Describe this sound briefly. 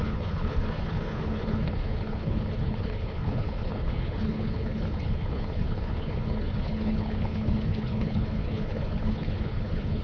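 The machine that mixes mistletoe summer and winter juices for Iscador concentrate running with a steady hum.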